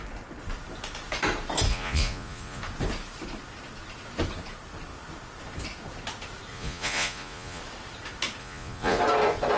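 Handling noises: scattered knocks, clicks and rubbing, with a louder scraping rustle near the end.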